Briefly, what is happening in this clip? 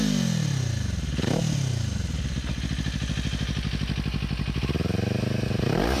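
Kawasaki Ninja 400 parallel-twin engine through an Akrapovič exhaust, revved in quick throttle blips that drop back to a pulsing idle.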